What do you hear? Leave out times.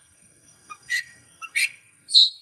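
Oriental magpie-robin singing in separate loud whistled phrases. There are sharp high notes, a fast run of varied notes, and repeated down-slurred whistles, with short pauses between phrases.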